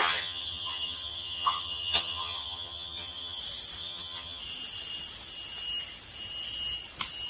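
Steady, high-pitched chorus of forest insects, with a fainter thin whine held beneath it and a few faint ticks.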